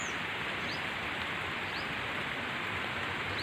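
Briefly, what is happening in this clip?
Steady rain falling on wet paving, puddles and leaves, an even hiss.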